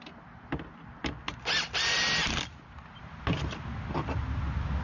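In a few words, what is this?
cordless driver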